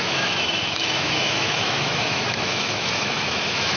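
Steady street traffic noise from motorcycles, tricycles and cars running past.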